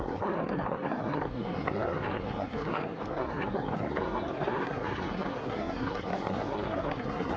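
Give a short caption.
A car rolling slowly along a gravel and dirt lane, heard from inside the car: steady tyre and road rumble with small crunches and knocks from the gravel, and wind buffeting the microphone.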